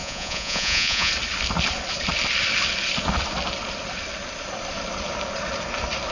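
Bicycle tyres rolling over a dirt trail strewn with dry leaves: a steady hiss with a few knocks as the bike jolts over bumps, easing off about halfway through.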